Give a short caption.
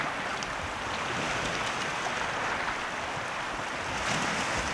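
Small waves of Lake Baikal washing on the shore.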